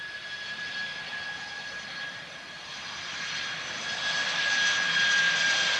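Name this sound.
jet airliner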